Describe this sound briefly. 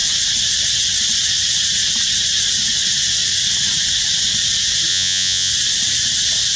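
Insect chorus in the trees: a steady, high-pitched hiss that goes on without a break or change.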